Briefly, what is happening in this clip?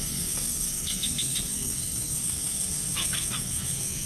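Insects buzzing in a steady high chorus that swells and fades.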